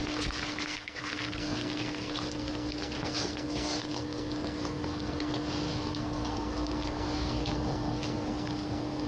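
Dog licking itself: irregular wet clicking and smacking sounds, over a steady low hum.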